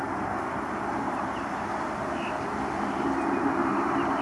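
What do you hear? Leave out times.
Jet airliner engines running at the airport.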